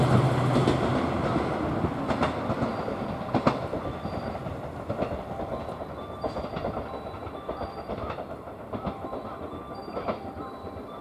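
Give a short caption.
A JR West KiHa 189 series diesel limited express train passing close by without stopping.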